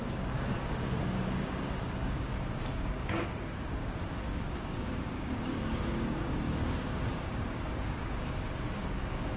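Steady road-traffic noise of a city street, with the low rumble of vehicles. A single sharp knock cuts through about three and a half seconds in.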